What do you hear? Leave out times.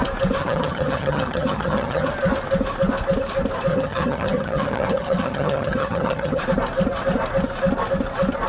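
A 1925 Heimdal 12 hp single-cylinder two-stroke semi-diesel engine running steadily at idle, an even beat of firing strokes. A steady hum runs under the beat.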